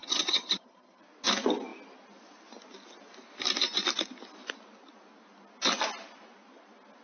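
Airmaks Krait L .22 PCP air rifle being worked and fired: a quick run of sharp mechanical clicks, then a single sharp crack about one and a half seconds in, another run of clicks near the middle, and a second crack near the end.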